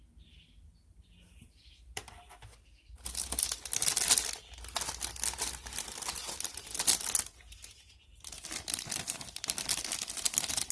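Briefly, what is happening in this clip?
Thin clear plastic bags crinkling and rustling as plastic model-kit runners are unwrapped and handled.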